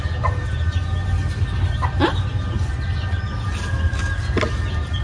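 A few short, sharp animal calls, the strongest about two seconds in and another near the end, over a steady low rumble and faint steady high-pitched tones.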